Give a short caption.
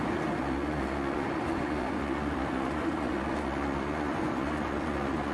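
Steady cabin noise inside a Boeing 757-300 at cruise altitude: the even rush of airflow and engines, with a low hum running through it.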